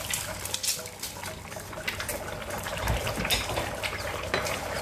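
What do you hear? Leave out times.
Eggs sizzling and crackling in hot oil in a frying pan, starting with a sudden burst.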